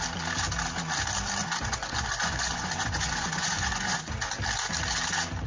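Rapid, irregular clicking and clacking of a Moyu RS3M 2021 MagLev 3x3 speedcube being turned fast during a speedsolve.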